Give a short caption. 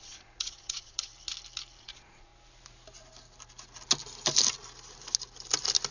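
Scattered clicks, scrapes and rattles of hands test-fitting small plastic power outlets into drilled holes in a wooden cabinet, with a few sharper clicks, over a low steady hum.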